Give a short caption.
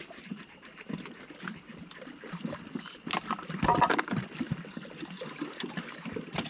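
Small waves lapping and trickling against a rocky lakeshore, with a few sharp clicks and knocks.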